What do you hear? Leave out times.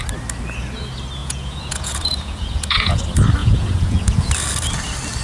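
Outdoor football pitch sound.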